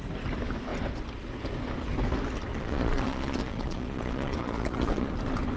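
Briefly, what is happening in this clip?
Mountain bike descending a rough trail at speed: wind buffeting the microphone over a steady rumble of tyres on rock and gravel, with frequent short rattles and knocks from the bike.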